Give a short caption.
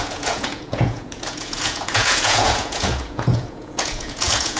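Foil trading-card pack wrappers crinkling and tearing as packs are ripped open by hand, in a run of irregular crackling bursts.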